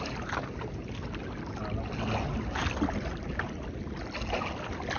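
Water lapping and slapping against the hull of a small wooden outrigger canoe on choppy water, with a few short splashes.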